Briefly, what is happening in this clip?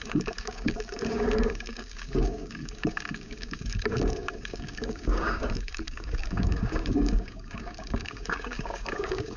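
Muffled underwater sound of water moving around a camera's waterproof housing, with frequent small knocks and clicks.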